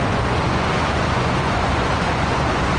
公舘村, Lüdao Township - On the coast
On the coast, Sound of the waves
Zoom H2n MS+XY
Taitung County, Taiwan, 31 October, 07:49